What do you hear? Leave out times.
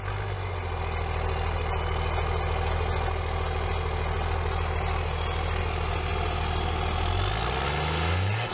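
A 2001 Dodge Ram 2500's 5.9-litre Cummins diesel, straight-piped through a 4-inch MBRP side-dump exhaust with no tip, starts up and idles.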